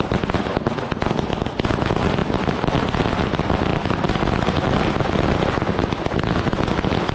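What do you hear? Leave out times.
A long string of firecrackers going off in a rapid, continuous volley of sharp bangs.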